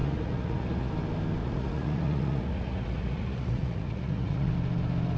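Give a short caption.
Motorcycle engine pulling away and accelerating.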